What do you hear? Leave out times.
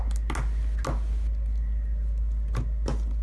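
Creamy glossy slime with foam beads being poked and pressed flat on a table, giving irregular sharp clicks.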